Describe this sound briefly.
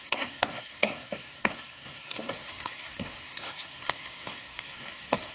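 Sliced onion sizzling in hot oil in a steel wok while a metal spoon stirs it, the spoon clinking and scraping against the pan in irregular knocks.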